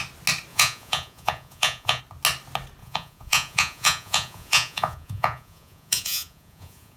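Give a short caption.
Kitchen knife chopping a crumbly bubble bar on a cutting board: sharp clicks of the blade striking the board. A few slow single cuts come first.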